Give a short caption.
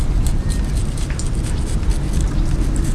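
Loud low rumble that rises and falls, with a few faint high clicks.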